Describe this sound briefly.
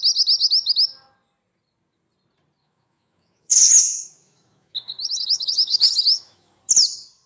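Minivet (Pericrocotus) calling.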